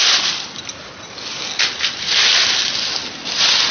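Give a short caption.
Canvas tent fabric rustling and swishing in irregular swells as it is handled and pulled into place, with a few sharp clicks and the crunch of dry leaf litter underfoot.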